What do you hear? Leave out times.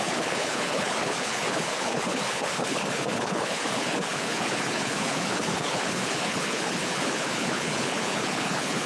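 Rhône floodwater churning in turbulent eddies below a dam: a loud, steady rush of water.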